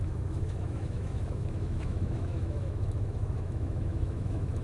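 Steady low rumble of a fishing boat's idling engine, with wind on the microphone.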